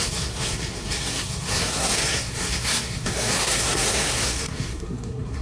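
Rustling of vine leaves and a plastic bag as produce is picked by hand, in a few louder bursts about one and a half to three and a half seconds in, dying down near the end.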